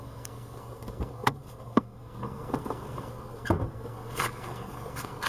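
The four-cylinder engine of a 2007 Chrysler PT Cruiser idling steadily, heard from inside the cabin as a low hum. Scattered light clicks and knocks sound over it, a few of them sharp.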